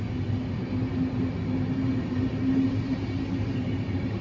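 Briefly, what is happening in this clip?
SBB passenger train of Einheitswagen IV coaches rolling out of the station: a steady low rumble of wheels and running gear.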